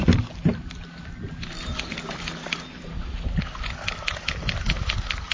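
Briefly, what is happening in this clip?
Wind on the microphone and water against a small fishing skiff's hull, over a steady low hum.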